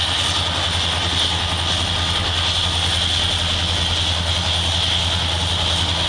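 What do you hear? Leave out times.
Freight trains passing: diesel locomotives running with a steady low drone under continuous wheel and rail noise.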